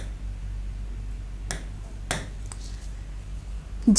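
Light taps of a hand or stylus on an interactive smartboard's touchscreen while picking pen colours from its on-screen palette: four short clicks, one at the start, two a little past halfway, and a fainter one just after.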